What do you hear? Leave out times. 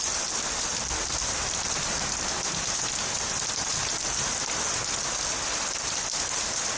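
Steady rain pattering, with water spilling from overflowing gutters.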